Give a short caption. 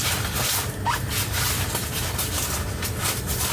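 Tent fabric rustling and swishing as a window panel of a Dometic HUB tent is rolled up by hand, in irregular bursts that come and go.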